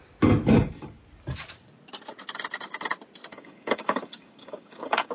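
Two dull knocks near the start, then small metal hardware clinking and rattling as it is handled, with a few sharper clicks near the end.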